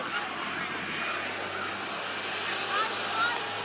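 Low, steady drone of an airplane passing over, heard beneath scattered distant shouts and voices from the players and spectators.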